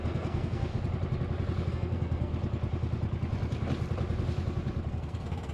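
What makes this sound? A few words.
boat engine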